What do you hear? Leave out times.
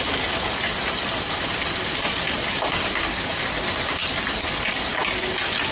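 Fish frying in hot oil in a wok: a steady sizzle with scattered sharp crackles and pops.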